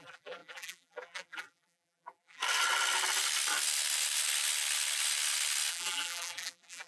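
Cordless electric ratchet with an E10 Torx socket spinning out a bracket bolt: a loud, steady whir of about four seconds that starts about two and a half seconds in and stops near the end. A few light clicks come before it.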